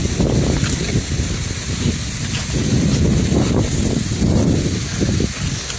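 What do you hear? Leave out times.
Wind buffeting the microphone outdoors: an uneven low rumble that rises and falls in gusts.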